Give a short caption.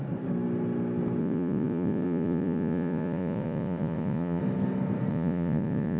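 MZ ETZ 250's single-cylinder two-stroke engine under way.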